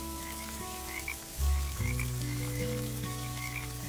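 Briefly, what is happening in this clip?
A chorus of frogs croaking.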